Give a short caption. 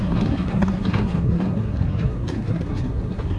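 Wind rumbling on the microphone of a riding mountain bike, with scattered clicks and rattles from the bike.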